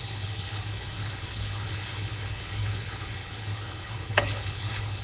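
Mutton keema, onions and tomatoes sizzling in a stainless-steel pan as they are stirred with a wooden spatula, over a steady low hum. One short clink about four seconds in.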